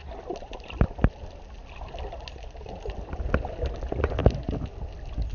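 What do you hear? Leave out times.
Water sloshing and gurgling around a GoPro held underwater, muffled, in irregular swells with scattered clicks and knocks.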